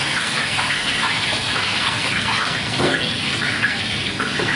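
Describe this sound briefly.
Kaja pieces deep-frying in a large kadai of hot oil: a steady sizzling hiss with a low hum underneath.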